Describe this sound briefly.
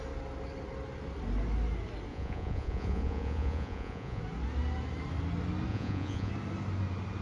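Iveco side-loader garbage truck's diesel engine running steadily.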